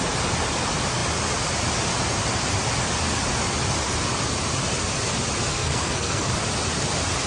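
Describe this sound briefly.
Steady rush of water running over the rocks of a shallow forest stream, an even hiss with no break.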